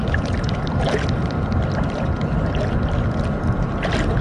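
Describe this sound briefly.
Ultralight spinning reel cranked steadily to retrieve a lure, its gears giving a faint steady whine over low outdoor background noise, with a few soft clicks along the way.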